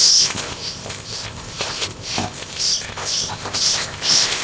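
A rat squeaking over and over in short, high-pitched squeals, about two a second.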